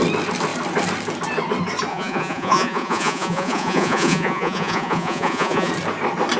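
Crinkling of a plastic snack bag as it is opened and handled and dry snacks are poured from it, a dense crackle of small clicks, with one sharp click about two seconds in.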